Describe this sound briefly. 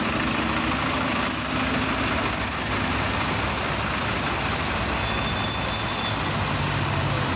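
City buses in street traffic, engines running and tyres on the road.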